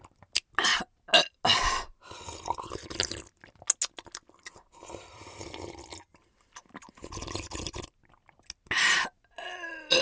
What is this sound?
weird blood drinking
A strange combination of slurps, sips, loud drinking, and burping that I used in an episode of a comedy podcast where a vampire drank a bunch of blood.
burp, burping, drink, drinking, sip, sipping, slurping, straw, vampire